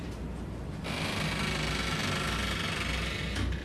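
A steady hiss for a couple of seconds, cut off by one sharp click as the room door shuts and latches near the end.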